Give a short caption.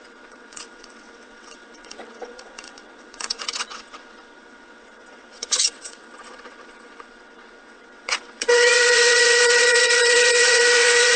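A few small clicks and knocks of metal parts being handled.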